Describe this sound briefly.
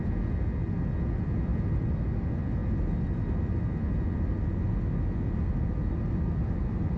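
Jet airliner's engines and airflow heard inside the cabin during the climb after takeoff: a steady, loud, deep roar with a few faint steady high tones over it.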